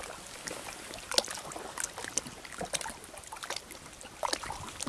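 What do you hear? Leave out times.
Sea kayak being paddled: water swishing off the paddle blades in swells.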